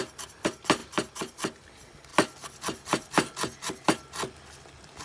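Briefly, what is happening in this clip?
Chef's knife finely slicing kaffir lime leaves on a wooden cutting board.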